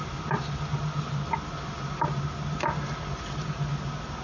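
Kitchen knife slicing through zucchini, the blade knocking on the cutting board four times at uneven intervals, each a short sharp tap.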